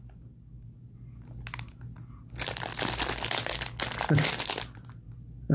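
Clear plastic cellophane wrapper of a 1987 Donruss baseball-card rack pack being crinkled and torn open, starting about halfway through, with one sharp, loud rip near the end.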